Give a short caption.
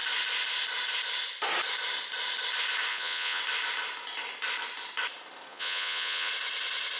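A home-built pulse detonation engine firing as a rapid, continuous train of sharp pulses. It cuts out briefly and picks up again several times, running unevenly because its tune is not yet right.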